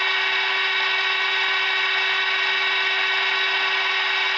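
Steady test tone of about 400 Hz, from a signal generator's modulated medium-wave signal, received by a Roberts Rambler transistor radio and played through its speaker with hiss behind it. The radio is being peaked for maximum output during medium-wave alignment.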